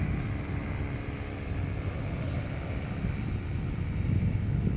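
Steady drone of engine-driven inflator fans blowing air into hot-air balloon envelopes, with wind rumbling on the microphone.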